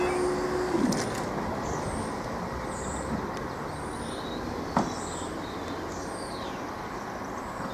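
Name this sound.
crossing alarm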